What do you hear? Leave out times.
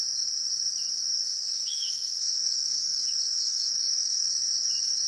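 Steady, unbroken high-pitched drone of insects in the forest.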